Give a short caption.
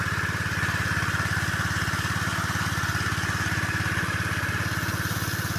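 Honda WB20XD petrol water pump's small four-stroke engine running steadily, with water spraying from the pump's outlet assembly.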